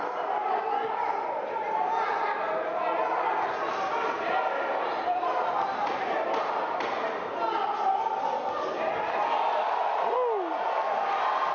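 Crowd of spectators talking and calling out in a large, echoing gym hall around an amateur boxing bout, with a few sharp thuds from the ring about halfway through.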